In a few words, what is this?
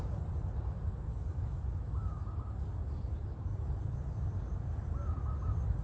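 animal call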